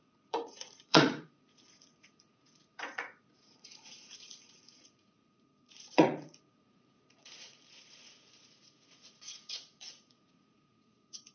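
Unpacking: plastic-bagged metal mounting brackets knocked down onto a table and slid out of a cardboard box, three sharp knocks, with plastic bags crinkling in between. A run of quick crackles near the end as a bag is pulled open.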